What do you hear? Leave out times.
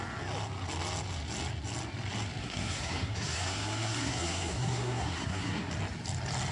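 Several derby trucks' engines running loud and revving hard without a break, rising and falling in pitch as the drivers work the throttle.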